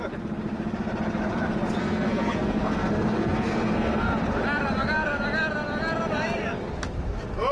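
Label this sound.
outboard motor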